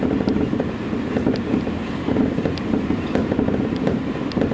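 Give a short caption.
Electric commuter train running, heard from inside the leading car: a steady rumble of wheels and motors with irregular clicks from the wheels over the track.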